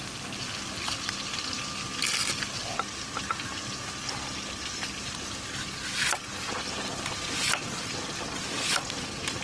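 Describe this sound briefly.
Knife work on an onion over a wooden chopping board: scattered small clicks and taps while the onion is peeled.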